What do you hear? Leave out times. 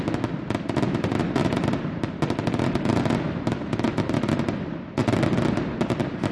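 Aerial fireworks display.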